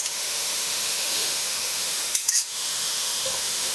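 Diced onion and celery sizzling steadily in a hot non-stick pot as freshly added stock deglazes the bottom, with a brief clatter about two and a half seconds in.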